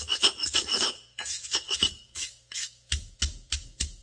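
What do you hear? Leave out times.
Garlic, salt and ground coriander being crushed in a mortar with a pestle (cobek and ulekan) into a spice paste.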